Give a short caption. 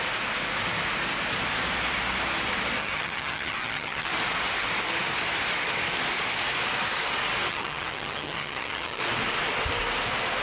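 HO-scale model train of KiHa 58-series diesel railcars with a KiNi 26 baggage car running along the layout track.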